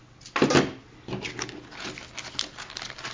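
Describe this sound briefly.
Paper envelope and clear plastic bag being handled and opened, crinkling and rustling as a decal sheet is pulled out, with a few louder rustles.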